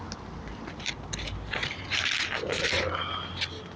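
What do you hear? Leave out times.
A paper leaflet being handled and its pages turned: irregular crackling, rustling and small clicks.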